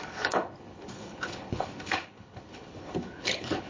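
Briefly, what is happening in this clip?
Steel pry bar clinking and knocking against nails and boards while nails are levered out of a wooden pallet: a run of irregular sharp metallic clicks and knocks.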